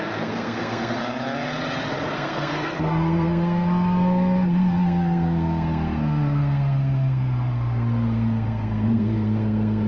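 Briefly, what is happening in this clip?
Racing hatchback engines revving up and falling back through gear changes on a wet circuit.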